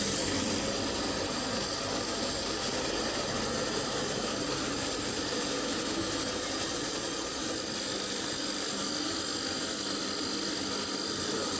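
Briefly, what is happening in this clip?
Floating fish feed extruder machine running steadily, a constant high whine over continuous mechanical noise.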